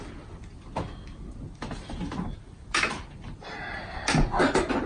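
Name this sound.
cardboard box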